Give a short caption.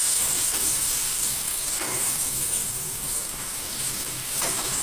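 Batter-coated brinjals sizzling steadily in hot mustard oil in a metal kadai.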